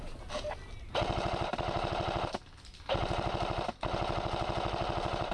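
Airsoft PKM electric machine gun firing three long full-auto bursts: a rapid, even mechanical rattle of the gearbox cycling. The first starts about a second in and lasts over a second; after a short pause come two more, almost run together.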